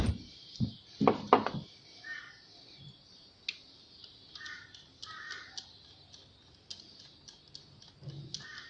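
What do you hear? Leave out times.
Metal clinks, taps and knocks of an RD28 diesel injection pump and its small parts being handled and taken apart by hand.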